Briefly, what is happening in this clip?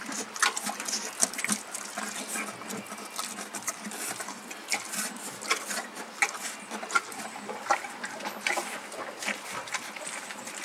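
Horse eating feed from a rubber bucket: irregular crunching chews and the muzzle knocking about in the bucket.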